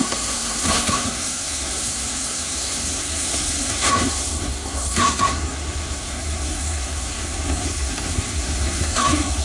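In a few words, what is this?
steam locomotive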